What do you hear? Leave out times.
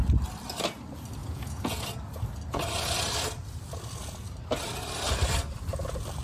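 Scotts 16-inch push reel mower cutting grass.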